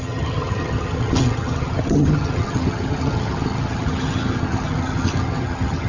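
Railway platform ambience beside a standing train: a steady low hum, with a faint click and then a single sharp knock about one and a half seconds in.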